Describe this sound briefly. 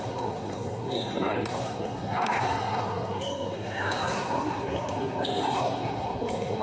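Badminton rally in a large echoing hall: sharp racket strikes on the shuttlecock and players' footsteps on the court, coming irregularly throughout. Underneath are voices talking.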